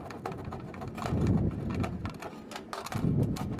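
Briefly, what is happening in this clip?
Irregular metal clinks, knocks and scrapes of hand tools and bolts against the thin stainless steel box of a portable charcoal grill as it is taken apart.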